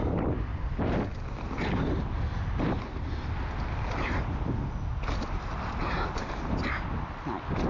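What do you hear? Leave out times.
Mountain bike riding down a dirt jump line, heard through an action camera: wind rushing over the microphone, tyres on dirt, and repeated rattles and knocks from the bike and its landings.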